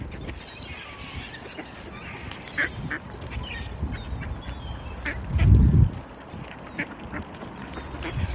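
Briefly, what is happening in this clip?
Mallard ducks quacking at intervals on a frozen pond, with scattered short clicks. There are low muffled rumbles.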